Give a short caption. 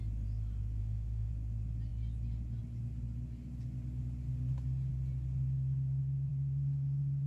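Jet airliner heard from inside the cabin while it taxis: a steady low rumble.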